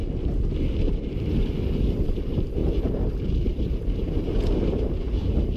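Wind buffeting a helmet-mounted camera's microphone during a fast mountain-bike descent on a dirt trail, with tyre and trail rumble and a hiss that comes and goes. The rumble is loud and steady.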